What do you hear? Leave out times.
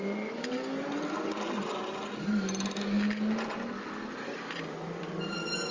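Electric motor of a workshop machine running on a welded truck differential pinion gear.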